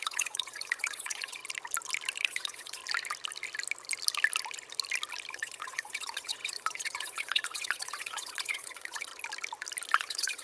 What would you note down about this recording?
close-up recording of little streamlet